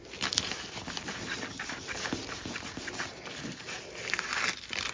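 Vinyl transfer tape crinkling and rustling as it is pressed over a small cut vinyl decal and lifted off the backing. There are soft irregular ticks, and a louder rustle about four and a half seconds in.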